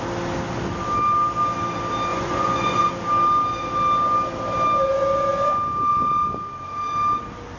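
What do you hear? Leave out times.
CAT TL1055 telehandler's diesel engine running steadily while its hydraulics retract and lower the boom.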